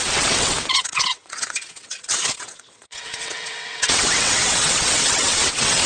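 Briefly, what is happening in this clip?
Small electric angle grinder with a cut-off wheel running and cutting sheet steel on a truck cab pillar, a loud steady hissing whine.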